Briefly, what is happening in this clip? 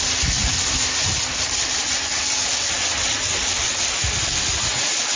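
Sawmill machinery running with a steady hum.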